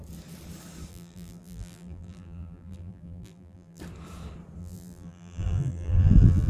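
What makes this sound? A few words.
breathing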